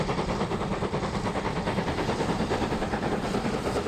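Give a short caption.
Steam locomotive passing at speed with a train of coaches.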